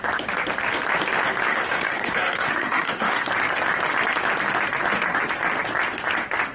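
Audience applauding, many hands clapping at once. The applause starts suddenly and dies away near the end.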